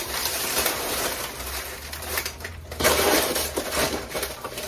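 Rustling and crinkling of items being pushed and packed into a cardboard shipping box, getting louder about three seconds in.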